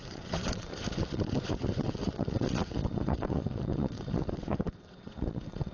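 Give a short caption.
Electric skateboard rolling fast over asphalt, heard through a microphone mounted on the board: a rough wheel and deck rumble with steady rattling, mixed with wind buffeting the microphone, swelling and easing with a few brief lulls.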